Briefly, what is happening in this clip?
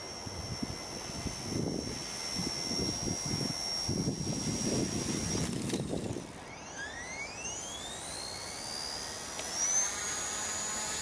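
XK K120 micro RC helicopter's brushless motor and rotor whining steadily.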